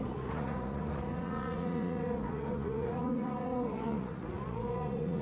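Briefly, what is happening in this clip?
Two-stroke snowmobile engine running at high revs through deep powder, its pitch dipping and climbing back several times as the throttle is eased off and opened again.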